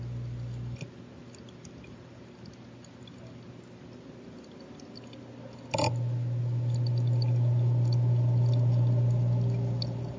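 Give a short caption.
Underwater sound picked up through a sealed camera housing submerged in an aquarium.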